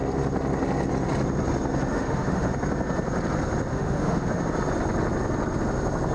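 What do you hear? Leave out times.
A propeller aircraft's engine running loudly, its pitch drifting up and down, with wind rushing over the microphone.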